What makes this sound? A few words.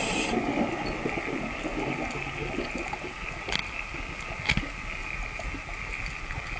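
exhaled bubbles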